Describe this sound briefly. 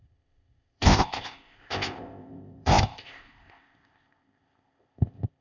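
Rifle shots.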